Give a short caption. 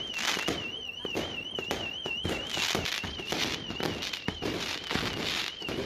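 Fireworks going off in quick succession: repeated bangs and crackling bursts.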